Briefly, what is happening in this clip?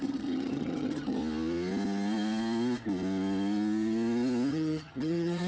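Honda CR85 85cc two-stroke dirt bike engine under throttle on the trail, its pitch climbing and falling repeatedly with several brief sharp drops as the throttle is rolled off.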